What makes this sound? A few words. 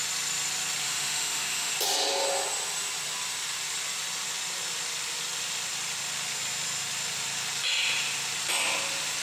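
power tool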